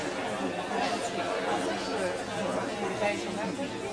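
Many audience members chattering among themselves in a theatre hall, voices overlapping with no single speaker clear. A short sharp knock sounds right at the start.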